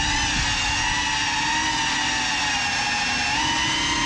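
Indoor FPV drone's motors and propellers whining steadily over a rough rushing noise, the pitch wavering slightly and rising a little near the end.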